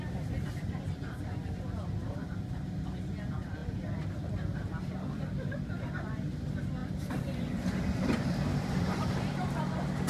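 Inside a Kawasaki C151 metro train pulling into a station and stopping: a steady low hum from the train, with passengers talking in the background. From about seven seconds in the sound grows a little louder and hissier as the doors open onto the platform.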